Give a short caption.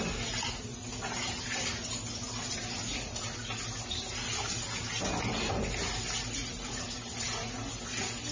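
Metal spoon clinking and scraping against a stainless steel pot while grated cheese is shaken onto spaghetti. The sharp knocks are scattered.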